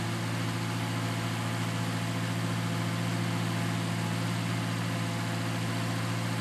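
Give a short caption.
Ford 289 cubic-inch V8 with a solid-lifter cam and a Summit Racing four-barrel carburetor idling steadily at an even, unchanging speed.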